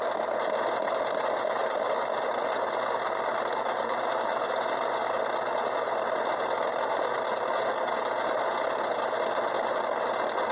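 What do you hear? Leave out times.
Craftsman 6-inch metal lathe running a 24-pitch gear cutter through a steel gear blank, a steady machining noise with fine rapid chatter.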